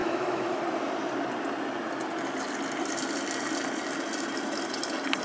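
Electric kettle at a full boil: a steady hiss and rumble, with the kettle still running because it has not switched itself off.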